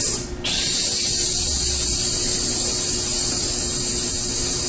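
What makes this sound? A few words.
hissing breath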